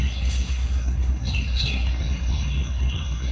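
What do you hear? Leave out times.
Night insects calling: short chirps in quick groups, repeated throughout, over a steady low hum and a faint steady high whine.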